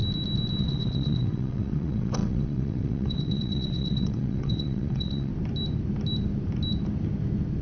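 Key beeps from a screwdriver's setting remote controller: a fast run of high, evenly pitched beeps as a button is held to step the value, a single sharp click, a second fast run, then five single beeps about half a second apart as the button is tapped.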